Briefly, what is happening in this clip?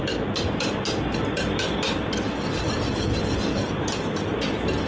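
Wire whisk beating egg, milk, sugar and butter in a shallow dish.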